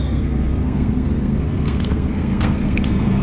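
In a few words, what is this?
rubber holder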